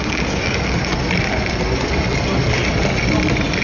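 Accucraft live-steam 13-ton Shay model locomotive, butane-fired, running on its track: a steady hiss with scattered light clicks from the running gear, over background chatter.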